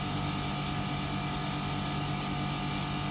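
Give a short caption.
Carrier 38QCA outdoor air-conditioning condensing unit running.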